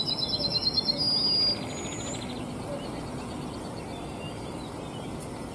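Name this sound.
bird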